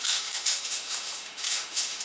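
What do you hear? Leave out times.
Heavy steel prisoner shackle chain and handcuffs clinking and jangling in irregular bursts as the wearer shifts and turns.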